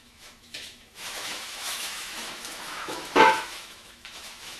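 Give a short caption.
Plastic packing wrap crinkling and rustling as a knife cuts and tears it open, with irregular louder crackles and rips.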